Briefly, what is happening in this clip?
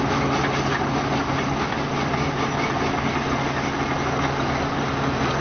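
Diesel engines of heavy earthmoving machinery running continuously, a steady drone whose pitch steps a few times.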